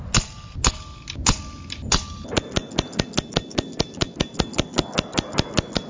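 A .22 Daystate Pulsar PCP air rifle firing a string of shots: four sharp cracks about half a second apart, then a fast, evenly spaced run of cracks, about six a second.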